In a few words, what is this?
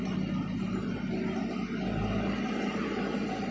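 engine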